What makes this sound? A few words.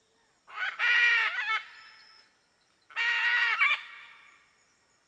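macaw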